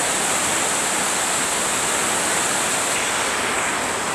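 Swollen river in flood rushing past: a steady wash of fast, muddy floodwater.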